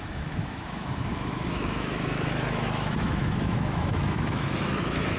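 A motor vehicle's engine running, a steady low hum that swells louder through the middle and eases off near the end.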